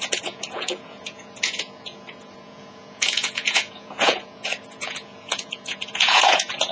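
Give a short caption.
Shiny trading-card pack wrapper crinkling and rustling in quick crackly clusters as the pack is handled and cut open with scissors.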